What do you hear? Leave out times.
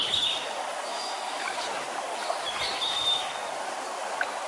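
Steady rush of a small waterfall spilling into a pool, with birds chirping briefly a few times over it.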